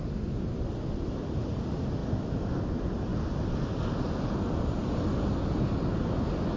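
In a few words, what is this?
ocean waves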